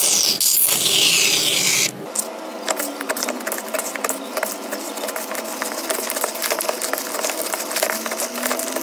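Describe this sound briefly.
Slime worked by hand.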